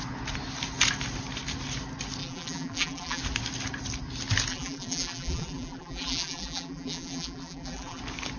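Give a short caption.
Gloved hands pressing, folding and stacking crumbly pumpkin scone dough on parchment paper: irregular rustling and crinkling of the paper and the plastic gloves, with soft pats on the dough, over a faint steady hum.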